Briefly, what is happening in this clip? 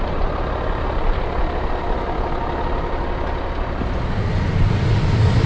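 Pressure washer at work.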